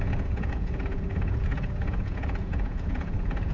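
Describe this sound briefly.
Riding a bicycle through deep snow in a snowstorm: wind rumbles on the microphone over a dense, irregular rattling from the ride.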